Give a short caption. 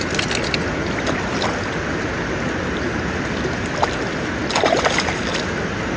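River water running steadily.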